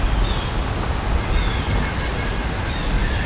Soundscapes > Nature
AMBRurl-Summer Dirt Road bordering lake, quiet, insects, birdson QCF Washington NH Zoom H1n
Early morning in early summer on a dirt road bordering a quiet New Hampshire Lake.